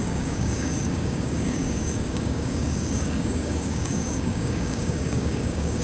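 Outdoor ambience of insects: a steady high-pitched chorus, with a shorter, lower call repeating about once a second, over a steady low rumble of wind and handling noise.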